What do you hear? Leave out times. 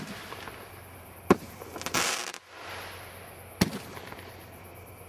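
Consumer 1.4G aerial fireworks going off in a sequence.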